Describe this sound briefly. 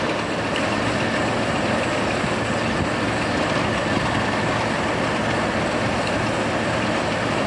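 Class 37 diesel locomotive hauling a train along the platform.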